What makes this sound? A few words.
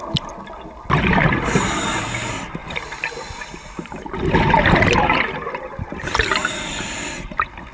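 underwater bubbles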